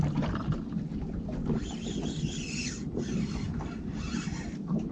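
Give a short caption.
Spinning reel being cranked to wind a hooked fish up to the boat, over a steady background of wind and water noise.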